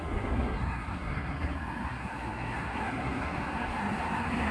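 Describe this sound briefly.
Heavy diesel earthmoving machines running steadily.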